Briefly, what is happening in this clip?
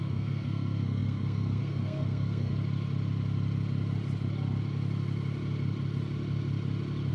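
A steady, low engine drone.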